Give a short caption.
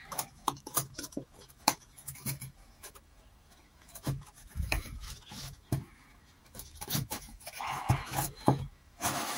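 Cardboard tape-roll cores rubbing and scraping as they are pushed one inside another, with light taps and clicks. The sound is faint.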